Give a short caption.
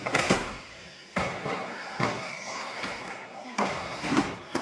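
Radio-controlled banger cars knocking into each other and the track's wooden boards, a few sharp knocks spread through, over a steady background of voices echoing in a hall.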